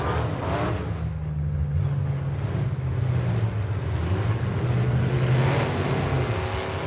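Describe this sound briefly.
Several demolition derby trucks' engines running and revving hard at once, their pitch repeatedly rising and falling.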